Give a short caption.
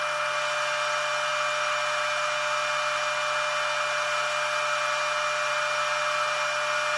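Handheld gas torch flame hissing steadily, with a few faint steady tones, as it heats a small 4140 steel tensile specimen to temper it.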